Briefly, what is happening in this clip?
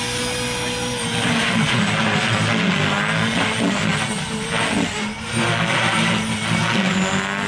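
Align T-Rex 450 Pro electric RC helicopter flying 3D manoeuvres, its HK-2221-6 brushless motor and rotor blades running hard.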